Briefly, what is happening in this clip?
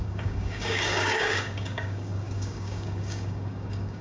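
Macaques eating apple slices: faint small crunches and clicks.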